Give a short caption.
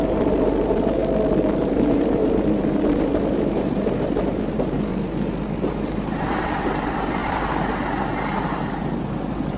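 A train running by with a steady mechanical drone.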